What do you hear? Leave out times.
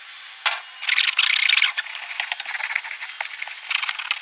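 Gloved hands rubbing and pressing a rubber floor mat against the cab floor, giving faint, intermittent scratchy scraping and rustling.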